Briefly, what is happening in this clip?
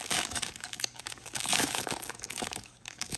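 Trading-card pack wrapper crinkling and tearing as it is ripped open by hand, a dense crackle with several louder rushes.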